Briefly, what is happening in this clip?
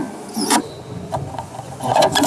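Light handling clicks, taps and rattles of a cordless drill and screws on a wooden 2x4 frame.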